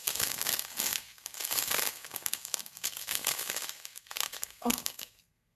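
Clear plastic drill packets crinkling as they are handled: a dense, continuous crackle of thin plastic that stops shortly before the end.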